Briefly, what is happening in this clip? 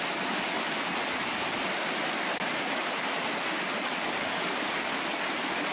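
A small mountain creek rushing and splashing over rocks in a steady, even stream.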